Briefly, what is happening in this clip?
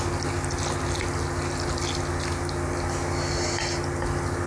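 Chopsticks and a wooden spoon stirring and lifting instant noodles and meatballs in soup in a ceramic bowl.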